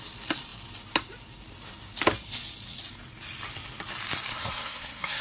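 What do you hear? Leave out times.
Garlic, onion and tomato sizzling in hot oil in a stainless steel pot as they are stirred, the utensil clicking and scraping against the pot many times.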